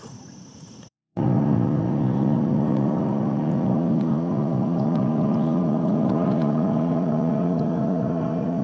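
An engine running steadily at one unchanging speed. It starts abruptly about a second in and cuts off just before the end.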